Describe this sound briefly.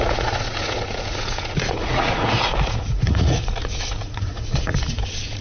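Reformed gym chalk crunching and crumbling as bare hands squeeze and crush lumps in a tub of loose chalk powder, with many short, sharp crackles and a steady gritty rustle of powder sifting through the fingers.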